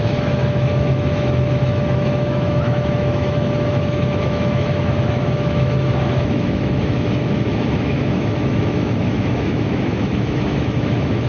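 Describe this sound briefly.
Steady mechanical din of glass bangle factory machinery, fans and furnaces running, with a steady motor hum through it.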